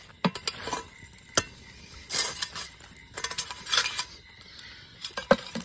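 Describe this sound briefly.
A small metal shovel scraping and scooping hot coals out of a campfire and tipping them onto the lid of a cast-iron camp oven, with irregular scrapes, clinks and knocks of metal on metal.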